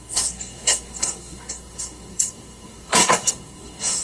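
Metal square cake pans clattering as they are lifted on a tray and set down, a scatter of light clicks and knocks with the loudest double knock about three seconds in.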